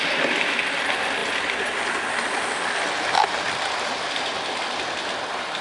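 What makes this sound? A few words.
model train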